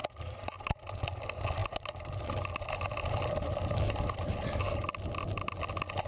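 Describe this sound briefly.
Mountain bike riding fast down a dirt singletrack: a steady low rumble of wind and rolling on the handlebar camera's microphone, with frequent clicks and rattles as the bike goes over bumps.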